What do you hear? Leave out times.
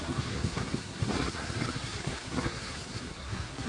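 Sea waves breaking and washing over rocks at the shore, the surf swelling and falling several times, with wind noise on the microphone.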